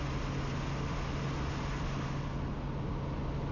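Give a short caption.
Helicopter in flight heard from inside the cabin: a steady, loud drone of engine and rotor with a strong low hum.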